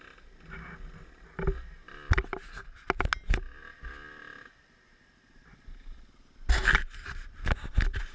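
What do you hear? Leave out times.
Rumble and buffeting on a helmet-camera microphone as a dirt bike makes its way down a rough dirt trail, with repeated knocks and scrapes. It goes quieter for a moment.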